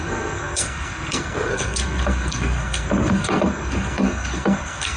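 Eating sounds of two people eating rice and curry by hand: scattered short sharp clicks and smacks, about eight in all, over a faint low hum.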